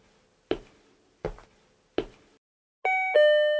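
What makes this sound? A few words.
door knock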